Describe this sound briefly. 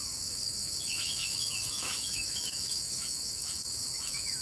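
Steady high-pitched chorus of chirping insects.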